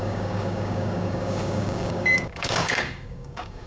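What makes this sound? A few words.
microwave oven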